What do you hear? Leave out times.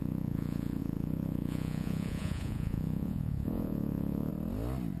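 Yamaha YZ250FX 250cc four-stroke single-cylinder dirt bike engine under race riding. The revs rise and fall over and over as the throttle is worked.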